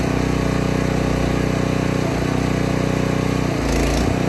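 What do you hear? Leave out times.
Small engine running steadily to drive a forestry trailer's hydraulic log-loading crane. Its note shifts and recovers again and again as the crane is worked, swinging the grapple and lifting a log.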